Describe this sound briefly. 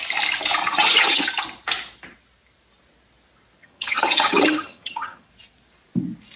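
Liquid pottery glaze poured from a plastic pitcher over the outside of an upturned bisque bowl, splashing and running off into a bucket of glaze below. It comes in several pours.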